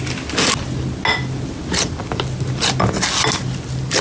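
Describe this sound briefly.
Cloud slime being pulled and stretched by hand: quiet, irregular soft tearing and crackling, with scattered sharp clicks as its fibrous strands pull apart.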